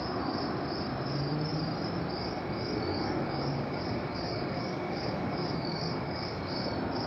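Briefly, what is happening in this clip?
Crickets chirping in a steady, evenly spaced pulse over a low, even background hiss.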